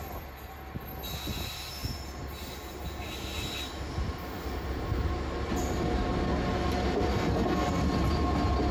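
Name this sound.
diesel locomotive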